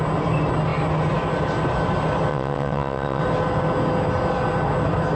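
Tram running along the line, heard from inside the passenger cabin: a steady low rumble of wheels on rails, with a few faint steady tones above it.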